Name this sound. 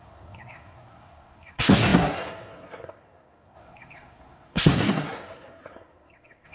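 rifle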